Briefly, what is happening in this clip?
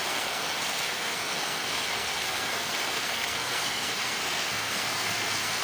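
Heavy rain falling steadily, a constant hiss.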